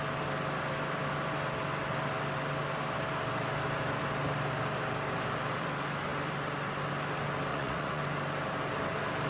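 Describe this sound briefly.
Ventisilva VENTI50P 50 cm wall fan running at maximum speed: a steady whoosh of moving air with a constant motor hum and a few steady tones under it.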